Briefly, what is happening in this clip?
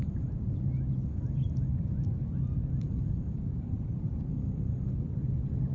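Outdoor field ambience.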